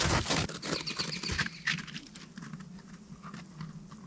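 A dog's paws scrabbling and crunching over a frost-covered log and dry brush close to the microphone. The sound is loudest in the first second, then lighter steps fade out about two seconds in.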